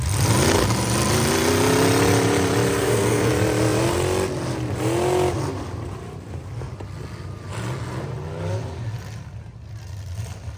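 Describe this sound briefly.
Demolition derby pickup trucks' engines revving hard, the pitch rising and falling again and again as they ram one another, with occasional hits of metal on metal.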